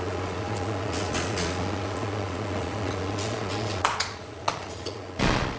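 A steady low hum with faint scattered ticks. About four seconds in it drops away with a sharp click, followed by another click and a short, louder rustling thump near the end.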